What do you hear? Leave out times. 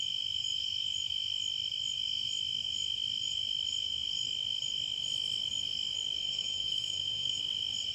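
Insects singing in a steady, unbroken high trill, with fainter pulsing insect calls above it.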